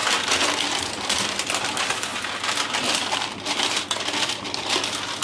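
Wooden rolling pin rolled back and forth over baking paper covering dough, the paper rustling and crinkling with each stroke.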